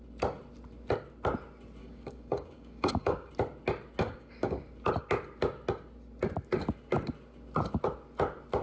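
Kitchen knife chopping hard-boiled eggs on a wooden cutting board, the blade knocking sharply on the board. A few spaced strokes come first, then quicker runs of three or four knocks a second.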